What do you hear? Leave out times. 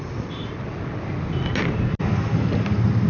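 Steady low background rumble with a few light clicks and rustles of a screwdriver and wires being handled on a workbench.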